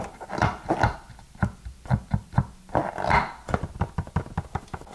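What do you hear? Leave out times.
Hands handling and squeezing inflated latex balloons: an irregular run of rubbery squeaks and rubbing, with sharp taps and clicks.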